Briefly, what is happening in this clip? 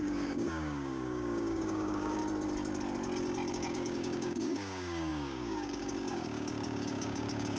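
KTM dirt bike engine revving hard under throttle, its pitch climbing and dropping again and again.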